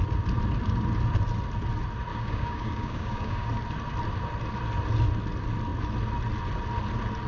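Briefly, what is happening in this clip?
Wind buffeting a handlebar-mounted camera's microphone and bicycle tyres rolling on a paved path while riding.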